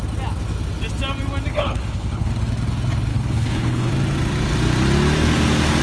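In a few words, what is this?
UTV engine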